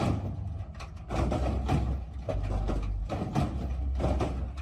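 Lowrider hydraulic suspension at work as the cars are lifted onto three wheels and raised onto the rear bumper. A low steady drone cuts out briefly about a second in, and a sharp clank comes every half second to a second.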